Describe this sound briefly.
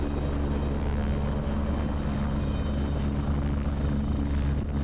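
Helicopter running loud at close range: a steady rotor beat with a thin high turbine whine over it.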